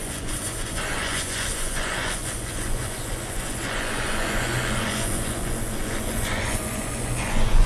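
Uneven hiss of an oxy-fuel gas welding torch flame held on a steel car-body pillar joint while it is welded.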